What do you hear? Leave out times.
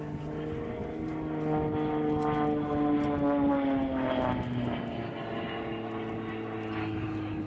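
Propeller-driven aerobatic airplane flying overhead, its engine note rising and falling with power and direction changes through the manoeuvres.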